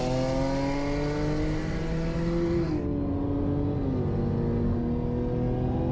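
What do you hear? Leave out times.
Car engine at full throttle in a roll race.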